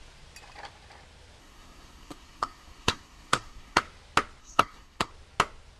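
A blade chopping and splitting nipa palm fruit, a run of about eleven sharp strikes roughly two a second that start a little under two and a half seconds in and get louder.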